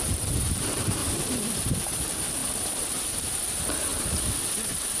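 Insects in the grass trilling steadily at a high pitch, with irregular low rumbles and soft knocks underneath.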